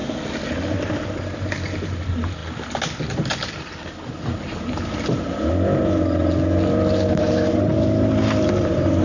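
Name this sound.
engine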